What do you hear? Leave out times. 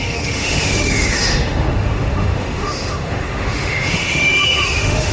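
Steady low outdoor rumble.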